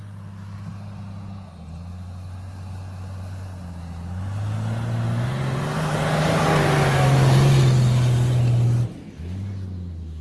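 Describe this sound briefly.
Mercedes W463 G-Class engine driving over sand.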